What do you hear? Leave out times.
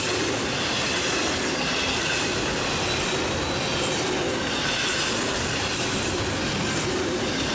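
Double-stack intermodal container train rolling steadily past at close range: a continuous loud rumble of steel wheels on rail, with faint high wheel squeal coming and going.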